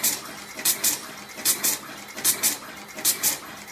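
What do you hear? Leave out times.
Automatic single-head wire twisting and terminal crimping machine running through its cycle.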